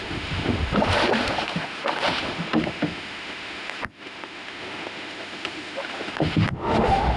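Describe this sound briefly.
Irregular splashing and sloshing of water as a hooked largemouth bass thrashes beside a fishing kayak and is landed with a net, mixed with rustles and knocks of handling.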